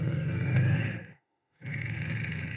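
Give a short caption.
Lynx growling: two long growls.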